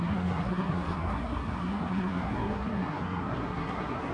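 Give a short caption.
Road traffic.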